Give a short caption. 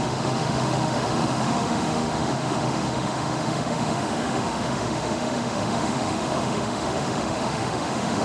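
Inside the cockpit of an ultralight aircraft in cruise: the engine and propeller drone steadily, with a constant hiss of airflow over the canopy.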